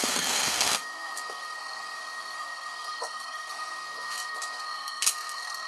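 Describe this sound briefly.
MIG welding on steel tubing: two bursts of arc hiss and crackle.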